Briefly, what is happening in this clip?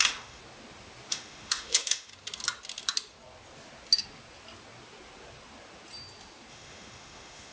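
Stainless steel clamp being fitted and tightened around the sampler's sample-tube joint: a string of small metal clicks and taps.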